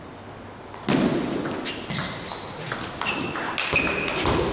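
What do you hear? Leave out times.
Table tennis rallies: the ball clicks quickly back and forth off the bats and table. Between points there are bursts of crowd noise and shouts, in several waves with quieter gaps between them.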